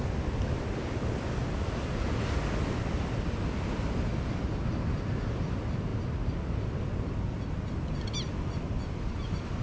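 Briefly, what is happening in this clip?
Steady rush of wind on the microphone and ocean surf.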